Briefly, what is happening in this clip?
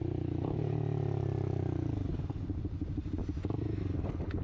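A 2022 Honda CB300R's single-cylinder engine through a Two Bros Hurricane slip-on exhaust, heard onboard while riding. Its pitch rises and falls as the bike accelerates and slows.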